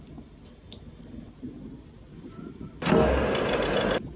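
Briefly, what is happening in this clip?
A run of separate kitchen sounds.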